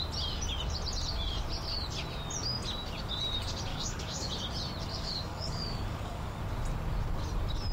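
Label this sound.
songbird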